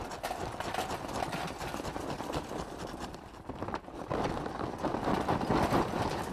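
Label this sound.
charcoal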